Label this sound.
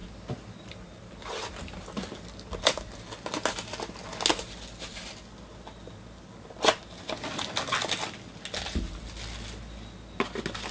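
card pack wrapper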